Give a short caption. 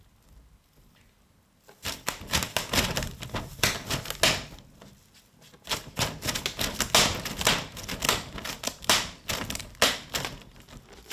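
A cat's claws tapping and scratching rapidly against a clear plastic sheet as it paws at hanging pieces of tuna. The taps come in crinkly, clattering flurries.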